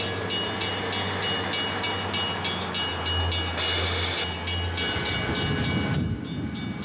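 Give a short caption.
Burlington Northern diesel freight trains passing close by: locomotives and double-stack container cars rumbling past, with wheels clacking over rail joints. Steady horn tones sound in the first part.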